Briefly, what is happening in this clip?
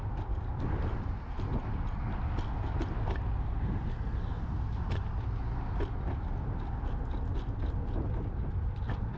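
Steady rush of wind and road noise on a moving rider's microphone, with street traffic and scattered short clicks and rattles.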